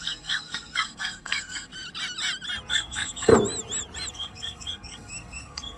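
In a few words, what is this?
chirps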